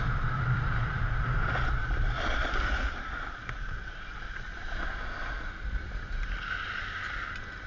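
Snowboard sliding over packed snow, with wind buffeting the camera's microphone. The rumble drops away about two and a half seconds in as the board slows to a crawl.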